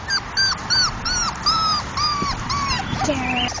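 Four-week-old English Pointer puppy whining in a string of short, high cries, about three a second, the later cries drawn out longer.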